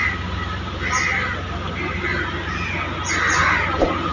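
Crows cawing, several raspy calls about a second apart, over a steady low hum.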